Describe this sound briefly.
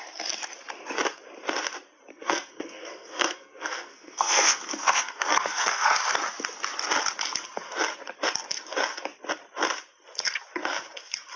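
Shaved ice being bitten and chewed in big mouthfuls close to the microphone: a dense run of sharp crackling crunches.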